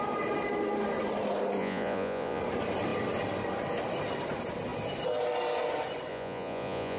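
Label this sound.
freight train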